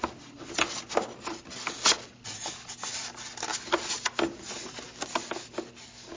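Harness waist buckle and strap of an infant car seat being threaded through a slot in the seat shell, with the quilted fabric upholstery rubbing against it: a run of rubbing and scraping with sharp clicks and knocks, the loudest about one and a half seconds in.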